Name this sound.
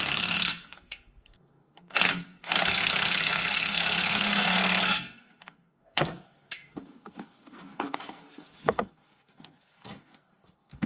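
power tool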